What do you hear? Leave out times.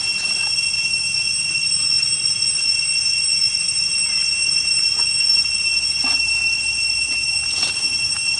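Cicadas buzzing steadily in a high, shrill drone of several unbroken tones.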